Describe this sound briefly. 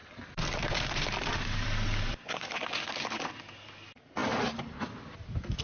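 Objects cracking and crunching as they are crushed under a car tyre.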